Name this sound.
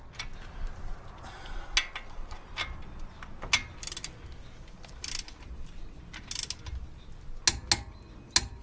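torque wrench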